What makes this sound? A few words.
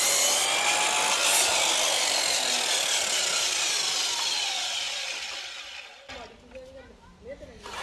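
mitre saw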